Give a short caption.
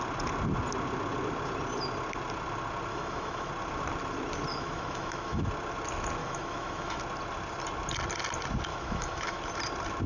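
Common blackbird pecking at grain on a wooden bird table: a few sharp, irregular knocks of its bill striking the seed and wood, over a steady hum.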